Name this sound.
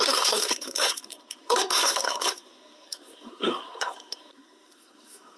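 crunching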